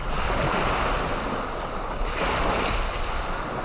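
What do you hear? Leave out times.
Ocean waves breaking and washing up onto a shelly beach.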